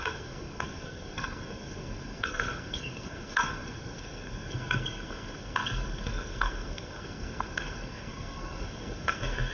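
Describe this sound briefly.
Pickleball rally: repeated sharp pocks of paddles striking the hollow plastic ball, mixed with the ball bouncing on the hard court.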